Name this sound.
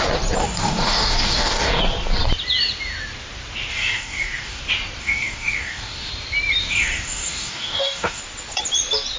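dough mixing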